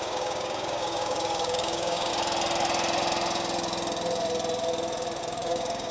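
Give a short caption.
Lawn mower starting up.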